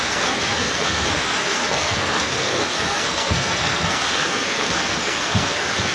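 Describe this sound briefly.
Steady rain, with scattered dull knocks from a wooden cooking stick stirring and pressing stiff porridge in a metal pot.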